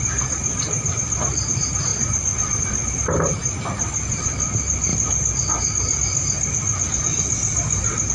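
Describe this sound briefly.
Night insects chirping: a steady, fast-pulsing high trill.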